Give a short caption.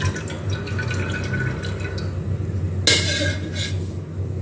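Metal wok spatula knocking against a steel wok.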